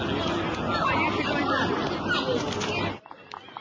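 Spectators' voices shouting and chattering at a Gaelic football game over a steady rushing noise. The sound cuts off abruptly about three seconds in, leaving a quieter stretch with a few voices and light taps.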